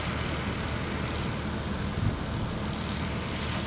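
Engine of farm machinery running steadily during the harvest, a continuous low drone with an even hiss above it.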